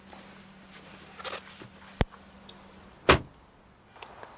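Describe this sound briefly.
Car door worked from inside the cab: a series of clicks and knocks, a sharp snap.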